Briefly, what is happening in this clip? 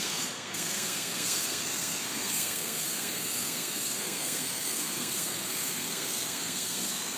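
Compressed-air paint spray gun spraying.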